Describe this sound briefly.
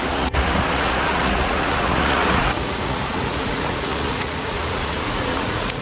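Creek water running and splashing over rocks, a steady rushing noise.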